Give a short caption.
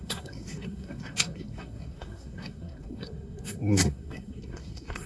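Close-up mouth sounds of chewing naan dipped in a creamy sauce: many small wet clicks and soft crunches of bites and chewing, over a faint steady low hum.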